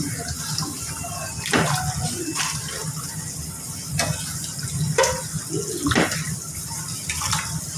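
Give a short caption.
Coconut-milk curry simmering in a non-stick pan on a gas burner, a steady hiss, with scattered taps and scrapes of a spatula against the pan as the coconut milk is stirred constantly to keep it from splitting.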